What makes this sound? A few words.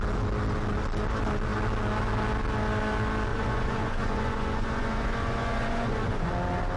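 car engine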